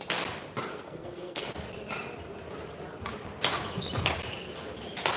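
Badminton rally: a string of sharp hits of rackets on the shuttlecock mixed with players' feet thudding on the court, with a heavier thud near the end.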